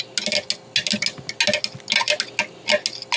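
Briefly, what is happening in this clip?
Butter knife stirring water in a small Sea-Monkeys tank, clicking and tapping quickly and unevenly against the tank's sides and bottom. It is stirring in water purifier that has settled at the bottom.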